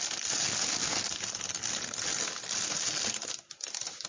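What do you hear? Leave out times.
Plastic snack bag crinkling as it is handled and opened. A few short rustles come first.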